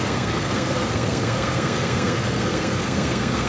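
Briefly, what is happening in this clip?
Mustard oil mill machinery running: a steady, loud mechanical din with a constant whine held throughout.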